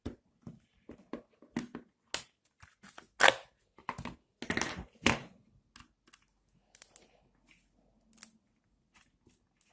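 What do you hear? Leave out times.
Irregular plastic clicks, snaps and scraping as the black plastic housing of a Renault Laguna II key-card reader is prised apart by hand with a small tool.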